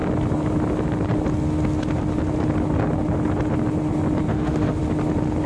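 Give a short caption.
A bass boat's outboard motor running steadily under way, a drone that holds one pitch, with wind buffeting the microphone.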